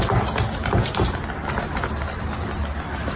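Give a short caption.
A flat spatula scraping and tapping against a metal baking tray as date paste is spread, along with the soft rubbing of hands pressing dough.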